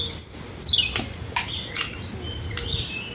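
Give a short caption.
Many birds chirping and calling at once, a busy chorus of high chirps and trills, with scattered short sharp clicks.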